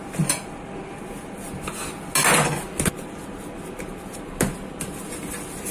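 Kitchen utensils knocking and clattering on a stone countertop. There is a light double knock early, a louder clatter with a brief ring about two seconds in, then two more single knocks.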